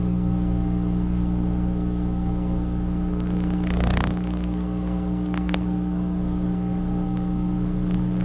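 Steady low electrical mains hum on the soundtrack, with a few faint clicks and two short spells of crackling static.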